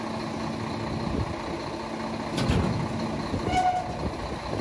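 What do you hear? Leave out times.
Scania tipper truck's diesel engine running while the hydraulics tip the body to one side.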